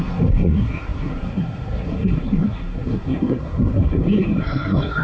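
Outdoor ambience: irregular low gusts of wind buffeting the microphone, with a few faint bird chirps. Near the end a held high-pitched tone sounds for about a second.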